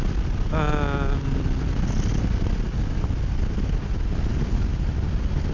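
Motorcycle on the move: a steady low wind roar on the microphone over the running Yamaha Tracer 7's parallel-twin engine.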